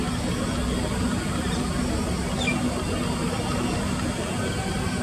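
Steady low rumble of distant motor traffic, with a sharp click just after the start and a faint, brief falling bird chirp about two and a half seconds in.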